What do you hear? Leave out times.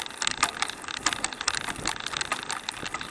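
Handcycle rolling along a rough asphalt road: a steady rattle of chain and frame with many small clicks over the hiss of the tyres.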